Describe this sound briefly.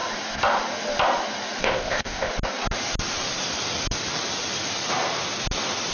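Steady steam hiss from a narrow-gauge steam locomotive standing in steam.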